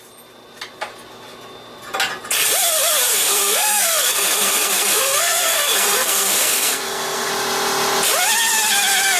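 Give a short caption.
A handheld die grinder with a small abrasive disc grinding and surface-cleaning the sheet-metal radiator core support.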